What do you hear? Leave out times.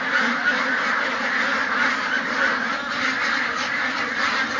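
A large flock of white domestic ducks quacking nonstop, many calls overlapping into one dense, steady din.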